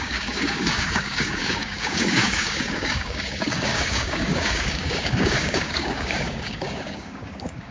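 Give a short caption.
Continuous sloshing and splashing of lake water from wading through the shallows, with two golden retrievers swimming just ahead.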